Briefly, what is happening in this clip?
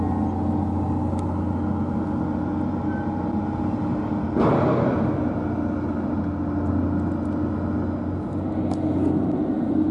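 A motor running steadily, a low constant engine hum.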